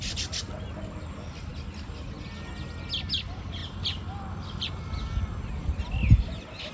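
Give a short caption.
Baya weavers chirping and chattering: many short high chirps and quick rattling runs of notes, over a low steady rumble.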